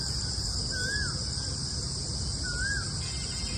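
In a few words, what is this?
bird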